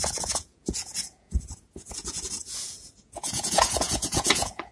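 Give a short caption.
A drawing tool shading back and forth on paper in rapid strokes.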